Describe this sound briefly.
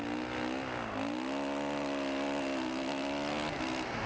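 Engine of the vehicle carrying the camera, revving up and easing off again and again.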